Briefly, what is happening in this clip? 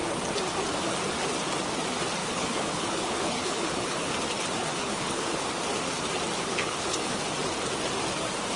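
Steady, even hiss of falling rain.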